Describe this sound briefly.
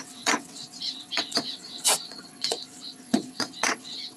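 Bricklaying.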